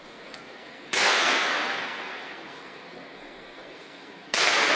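Two .22 free pistol shots, about three and a half seconds apart, each a sharp crack with an echo that dies away over about a second and a half.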